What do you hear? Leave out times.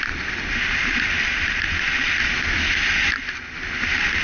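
Skis sliding and carving on groomed piste snow: a steady scraping hiss that swells and eases with the turns.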